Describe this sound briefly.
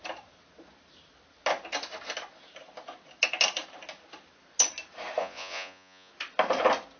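Irregular metallic clicks and clanks from the tailstock of a Foreman TB1835 mini lathe being shifted along the cast-iron bed and worked by hand.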